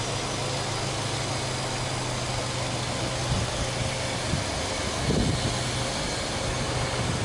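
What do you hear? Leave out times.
Subaru Legacy B4 2.0 GT's turbocharged 2.0-litre EJ20 flat-four engine idling steadily, heard at the open engine bay.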